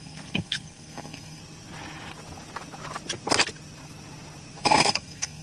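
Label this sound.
workshop noise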